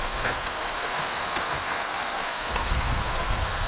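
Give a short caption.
Hail pelting the street and rooftops, a dense steady hiss of countless small ice pellets ticking on pavement and metal, growing louder.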